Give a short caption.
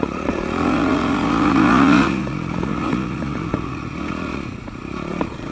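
Yamaha YZ250F four-stroke single-cylinder dirt bike engine revving up and down in three throttle surges.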